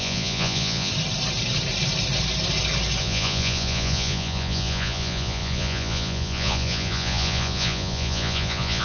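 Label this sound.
faucet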